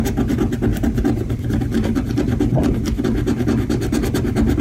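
A scratcher coin scraping the coating off a scratch-off savings card in a fast, steady run of faint, short strokes, many to the second.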